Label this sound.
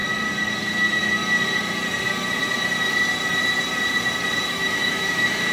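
boring mill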